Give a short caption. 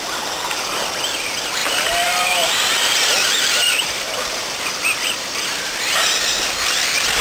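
Electric 1/10-scale R/C cars racing on a dirt track, their motors whining up and down with the throttle in repeated short bursts.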